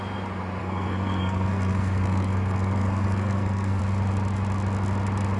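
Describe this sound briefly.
Audi B7 S4's 4.2-litre V8 through a Milltek exhaust with resonator, picked up at the rear of the car, pulling at low revs.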